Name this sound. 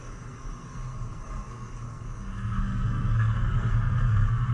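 snowmobile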